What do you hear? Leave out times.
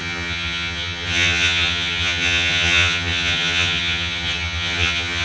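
Motorcycle riding through traffic as heard from a GoPro on the bike: engine running under steady wind rush over the camera microphone, the rush swelling and easing with speed.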